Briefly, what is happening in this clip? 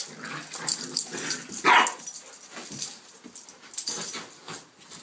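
Dogs barking and yipping in play: a young Rhodesian Ridgeback and a Shepherd–Rottweiler puppy.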